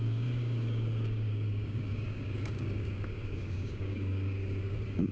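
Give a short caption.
Motorcycle engine running at cruising speed.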